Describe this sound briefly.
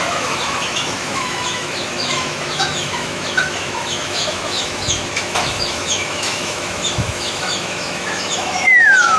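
Young serama bantam chickens peeping: scattered faint chirps.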